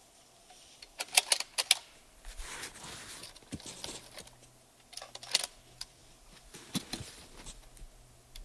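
Handling noise as a person gets down prone behind a rifle on a shooting mat: scattered sharp clicks, four in quick succession about a second in and more a few seconds later, with soft rustling of clothing and gear between them.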